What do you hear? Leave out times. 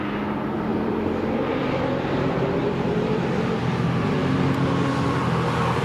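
Cars and a motorcycle passing at speed along a racetrack, their engines overlapping and rising and falling in pitch as they accelerate and change gear.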